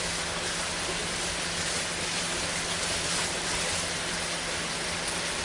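Heavy rain falling as a steady hiss, with a faint low hum underneath.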